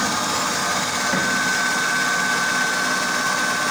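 Bacci TSG/2T oval tenoning machine's cutter head running at steady speed, a constant high whine over even machine noise.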